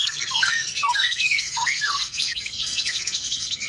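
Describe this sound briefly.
Several songbirds singing and chirping at once, a dense overlapping run of quick whistled chirps and slurred notes.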